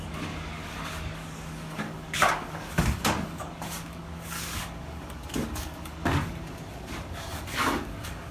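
Electric forklift humming, with a handful of sharp knocks and scrapes. The hum stops about halfway through.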